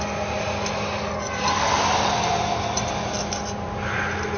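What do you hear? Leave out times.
Rustling and light handling noises as a replacement suction filter-drier core is unwrapped and turned in the hands.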